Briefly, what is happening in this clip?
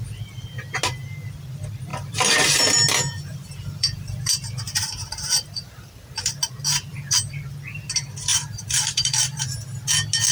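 Galvanized steel pipe fittings clinking and clicking against each other and a tin can as they are handled and screwed together.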